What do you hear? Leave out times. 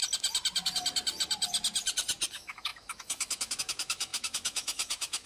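Oriental dollarbird (tengkek buto) giving its harsh, rapid rattling cackle, a fast steady pulsing that runs on continuously.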